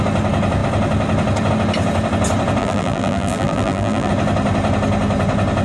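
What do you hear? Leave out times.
Isuzu Erga city bus under way, its diesel engine's pitch slowly rising and falling with changes of speed, over steady road noise.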